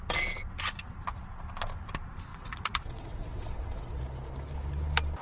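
A metal teaspoon clinking and tapping against a ceramic mug as a drink is stirred: a string of short, light clinks, the loudest one about a third of a second in. A low hum sits underneath from about halfway and cuts off suddenly near the end.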